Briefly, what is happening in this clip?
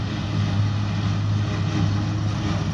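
Steady diesel engine drone of a self-propelled forage harvester and a tractor with trailer cutting silage, running at a constant pitch with a strong low hum.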